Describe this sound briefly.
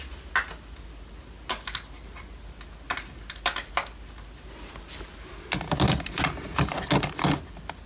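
Plastic makeup compacts clicking and clattering as they are set into a plastic drawer organizer: scattered light clicks.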